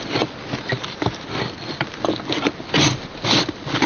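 Knife cutting into a whole smoked turkey, crunching through the crisp skin and joints in short, irregular snaps and crackles.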